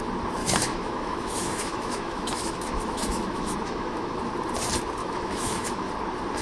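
Soft, irregular rustling and light scratching of yarn being pulled through stitches with a metal crochet hook as double crochets are worked, over a steady background hiss.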